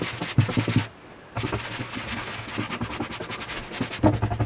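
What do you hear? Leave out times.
Paintbrush bristles brushing tung oil across a plywood desktop: a run of scratchy strokes.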